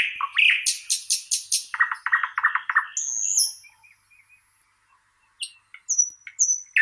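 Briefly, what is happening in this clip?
Thrush nightingale singing.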